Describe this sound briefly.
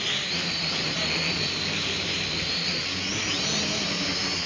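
Small cheap quadcopter drone's electric motors and propellers whining steadily in flight, heard through the drone's own onboard camera microphone. The high whine wavers in pitch as the drone moves.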